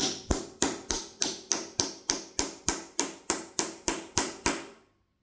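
Hammer tapping a steel flat bar laid over brass shotgun-shell whistle parts, driving one piece into the other to join them. It strikes about sixteen even blows, roughly three a second, each with a short metallic ring, and stops about five seconds in.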